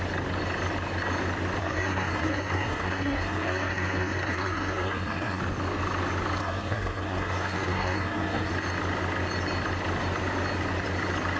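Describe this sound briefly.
Vesta VA650X2 diesel-driven portable screw compressor and truck-mounted drilling rig running loud and steady while drilling with 400 psi air: a constant low diesel drone under a dense mechanical and air noise.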